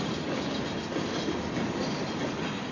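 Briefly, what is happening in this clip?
Freight train cars (gondolas and covered hoppers) rolling steadily past: a continuous loud rumble of steel wheels on rail.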